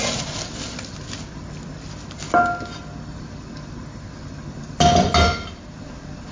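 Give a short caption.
Baking paper crinkling and rustling as bread buns in a cast iron skillet are turned over. The heavy pan knocks a few times.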